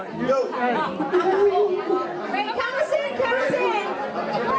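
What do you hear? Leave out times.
Several voices at once, loud and overlapping, talking and calling out over one another in a room.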